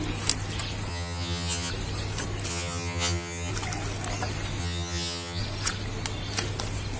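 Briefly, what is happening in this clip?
Light clicks and rattles of hands handling wiring and metal parts at a motorcycle's steering head while a steering lock is seated.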